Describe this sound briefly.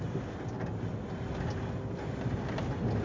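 Volvo FH 440 truck's 13-litre six-cylinder diesel engine droning steadily under way, heard from inside the cab, with the rumble of the truck running over a snowy road.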